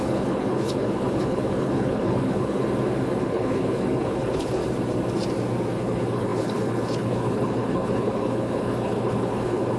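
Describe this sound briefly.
Car driving along a road: steady engine hum and tyre rumble, heard from inside the moving car.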